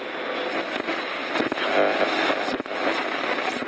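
A steady, dense hiss-like noise with scattered sharp clicks and crackles, starting suddenly just before the picture returns.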